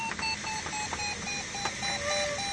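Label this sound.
variometer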